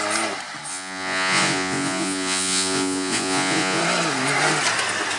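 Off-road 4x4's engine revving up and down as the driver works the throttle through the course, the pitch rising and falling about once a second.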